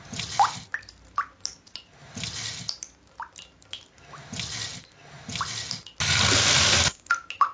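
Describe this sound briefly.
Water running from a bathtub tap into the tub.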